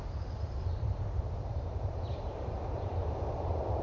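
A steady low vehicle rumble with a hiss that builds near the end, and faint high chirps twice.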